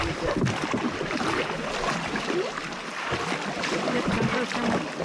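Paddles dipping and splashing in river water as a rowboat is paddled, irregular water sounds with no steady rhythm.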